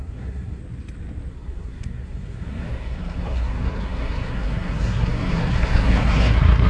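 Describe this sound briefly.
Motorcycle engine running steadily on the move.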